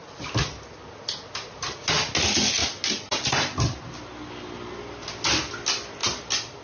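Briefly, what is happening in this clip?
A pet crow stepping about in a plastic basin of shallow water and dipping its bill.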